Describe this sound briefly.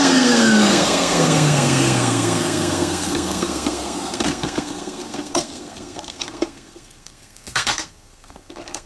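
Hoover Turbopower vacuum cleaner motor running loud and steady with a high whine.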